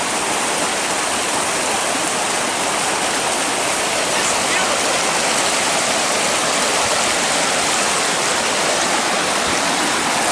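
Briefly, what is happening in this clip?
Shallow, clear mountain creek flowing fast over and around rocks, a steady rush and splash of water.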